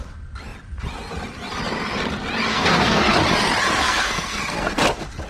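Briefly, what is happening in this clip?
ARRMA Mojave RC truck's brushless electric motor running at speed while its tyres churn through loose dirt as it is driven around.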